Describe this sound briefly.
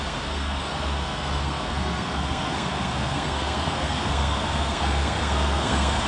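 Class 150 Sprinter diesel multiple unit pulling away and accelerating past, its Cummins underfloor diesel engines working hard. A low pulsing throb grows louder as the coaches go by.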